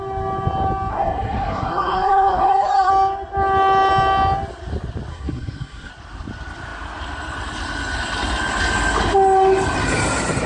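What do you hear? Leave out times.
WAP-4 electric locomotive's horn sounding long and steady with a few short breaks as the express approaches at about 105 km/h.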